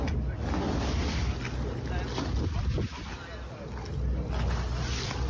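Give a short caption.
Wind buffeting the microphone on a moving boat, over the boat's steady low engine drone and water rushing past the hull.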